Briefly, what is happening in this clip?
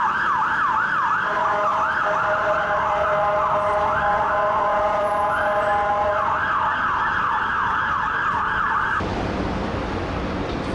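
Siren of a Mercedes-Benz Econic fire engine turntable ladder on an emergency response.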